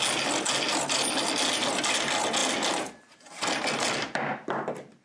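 A handsaw cut down from a vintage one-man bucking saw, its coarse crosscut teeth rasping rapidly through a piece of wood. The sawing runs continuously, breaks off about three seconds in, and resumes with a few last strokes that stop shortly before the end.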